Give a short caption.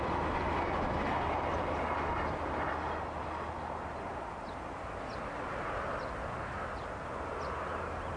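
A train running past and fading into the distance.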